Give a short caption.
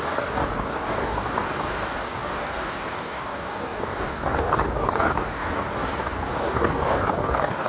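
Wind buffeting the microphone and rough sea rushing past the hull of a Luffe 37 sailing yacht under way, rising and falling in gusts, with a faint steady hum underneath.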